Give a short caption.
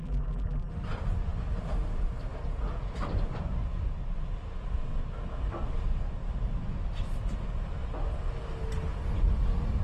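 Cat 340F excavator's diesel engine running steadily under working load.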